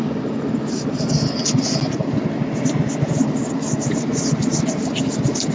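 Trading cards being flipped through by hand, one card slid off the stack after another: faint, quick scratchy flicks of card stock rubbing on card stock.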